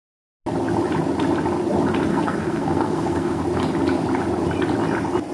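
Chicken curry with potatoes and papaya bubbling in a pot as it simmers, a steady run of small pops, starting suddenly about half a second in.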